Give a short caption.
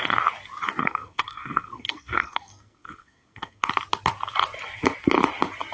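A person eating chicken biryani by hand close to the microphone.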